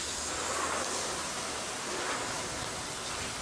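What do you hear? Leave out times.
Water spraying steadily onto fish in a plastic tub and the wet wooden table, as they are rinsed.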